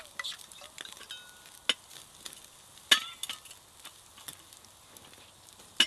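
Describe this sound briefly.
Wood campfire crackling under steaks on a wire grill, with water poured from a steel flask into a small metal billy can. Metal pots and the flask clink as they are handled and set down by the fire, and a few sharp knocks stand out.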